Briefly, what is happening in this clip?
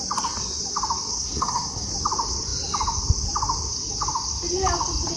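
Insects, crickets or cicadas, keep up a steady high buzz.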